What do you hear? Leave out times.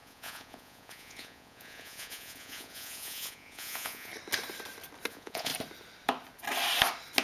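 A sheet of paper being folded on a wooden desk, fingers pressing and running along the creases in repeated rubbing strokes with short rustles and taps.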